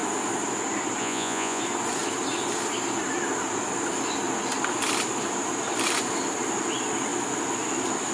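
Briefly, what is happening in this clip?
Tropical forest ambience: a steady high-pitched insect drone over a low steady hum.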